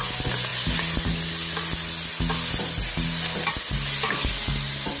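Chopped onion sizzling in hot oil in a frying pan while a utensil stirs it, with irregular clicks and scrapes against the pan.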